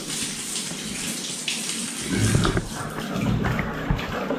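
Water running and splashing steadily as a wet golden retriever puppy is washed on a tiled bathroom floor, with some duller handling noise about halfway through.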